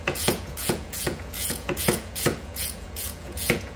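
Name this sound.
ratchet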